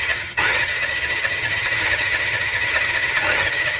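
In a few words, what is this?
starter motor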